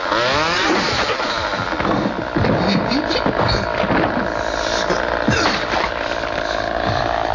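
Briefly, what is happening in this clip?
A chainsaw engine revving up and down over and over, its pitch rising and falling, with voice-like shrieks mixed in.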